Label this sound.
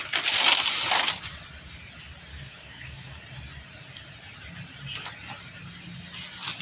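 bamboo strips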